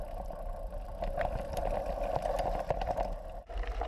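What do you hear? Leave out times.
Mountain bike ridden over a dirt trail, heard from a camera riding with it: steady wind and tyre rush with frequent rattles and knocks from the bike over rough ground.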